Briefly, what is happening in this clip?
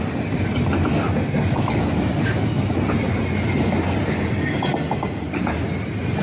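CSX freight train's mixed freight cars rolling past close by.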